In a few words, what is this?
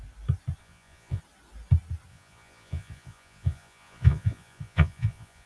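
computer mouse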